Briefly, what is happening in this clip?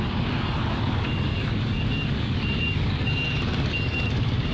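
A column of many motorcycles running past together, several engines revving up and down over one another.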